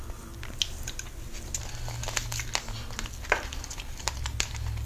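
Close-miked chewing of a soft strawberry cream dessert, with wet mouth clicks, and a metal utensil clicking and scraping in a plastic bowl, over a steady low hum.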